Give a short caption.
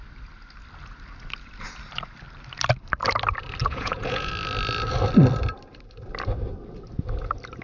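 Water sloshing against an action camera at the surface.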